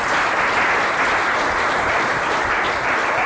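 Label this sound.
audience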